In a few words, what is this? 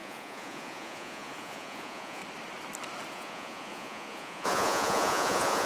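river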